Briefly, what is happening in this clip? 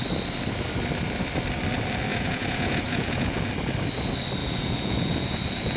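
Triumph Speed Triple R 1050's inline three-cylinder engine running hard on the move, its pitch rising and falling again and again as the rider works the throttle through a string of bends.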